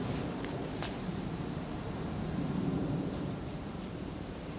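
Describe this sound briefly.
Outdoor ambience.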